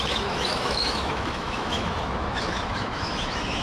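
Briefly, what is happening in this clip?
Steady outdoor background noise with birds chirping now and then.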